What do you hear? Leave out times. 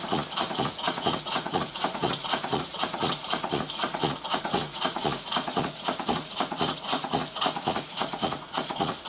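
Model beam engine running at a steady speed.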